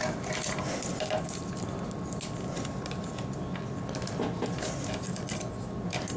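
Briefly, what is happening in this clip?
Small plastic parts of an Iron Factory Dubhe transforming robot figure clicking and tapping irregularly as they are handled and pushed together, pegs catching in their holes. A faint steady hum runs underneath.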